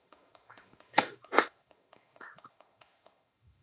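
Two sharp hand claps a little over a second in, about half a second apart.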